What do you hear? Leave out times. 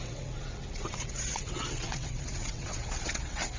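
Rustling and crackling handling noise as a caught snakehead is gripped and moved about on dry grass.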